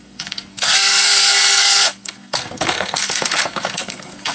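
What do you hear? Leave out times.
Cordless drill/driver backing screws out of a PlayStation 2 power supply board.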